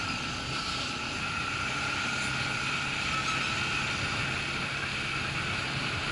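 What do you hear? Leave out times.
Motorcycle riding, heard from a camera mounted on the bike: engine and road noise build up steadily as it pulls away and gathers speed.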